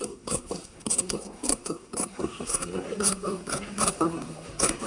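Large tailor's shears cutting fabric along a pattern edge, the blades resting on the table: a steady run of snipping strokes, about two or three a second.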